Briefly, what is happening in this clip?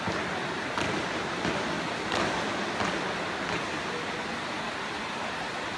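Steady crowd noise in a sports hall.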